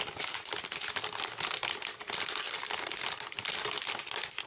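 Plastic anti-static bag crinkling and crackling as a graphics card is slid out of it, then cutting off suddenly near the end.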